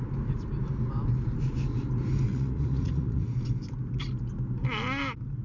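Steady low rumble of a car's engine and road noise heard inside the cabin while driving, with a short voice sound about five seconds in.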